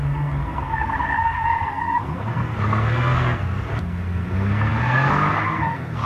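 Porsche 911's air-cooled flat-six engine revving up and down as the car is thrown through an autocross slalom. Its tyres squeal in several separate bursts as it changes direction.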